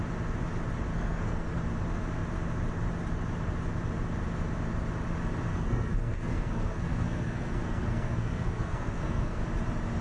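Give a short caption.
Steady engine and tyre noise of a road vehicle cruising at speed, heard from inside: a low, even hum and road rumble throughout.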